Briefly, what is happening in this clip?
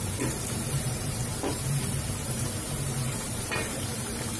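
Gulgula fritters sizzling steadily as they deep-fry in hot oil, with about seven light metallic taps at uneven intervals as a perforated metal skimmer turns them against the pan.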